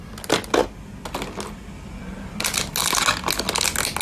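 Thin plastic packaging crinkling as small parts are worked loose from a plastic blister tray: a few light clicks, then a dense spell of crinkling over the last two and a half seconds.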